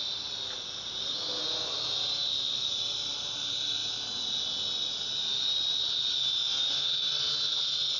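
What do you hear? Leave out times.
Fineco FX-6C toy quadcopter's motors and propellers whining in flight.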